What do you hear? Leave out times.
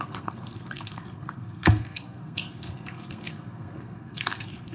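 A pet monkey chewing and biting food hurriedly: irregular wet crunches and mouth clicks.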